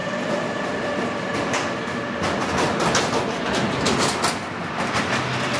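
Motorized cargo tricycle driving along a street: its motor runs with a steady tone while its open metal cargo bed rattles and clatters, the clatter busiest in the second half.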